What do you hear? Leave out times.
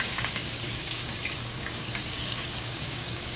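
Kitchen sounds.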